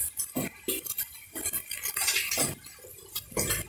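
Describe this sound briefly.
A string of irregular light clinks and knocks of hard objects.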